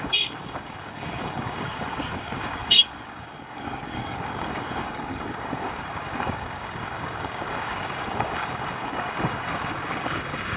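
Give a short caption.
Steady road and wind noise of riding through town traffic.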